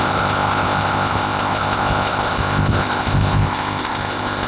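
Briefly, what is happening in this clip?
International DT466E inline-six turbo diesel running at a steady idle.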